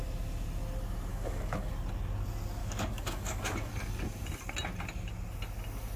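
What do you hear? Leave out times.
JCB 140 tracked excavator's diesel engine running steadily under load.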